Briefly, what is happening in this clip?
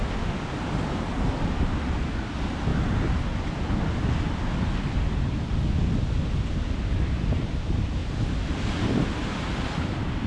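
Sea surf washing onto a rocky shore, with wind rumbling on the microphone throughout.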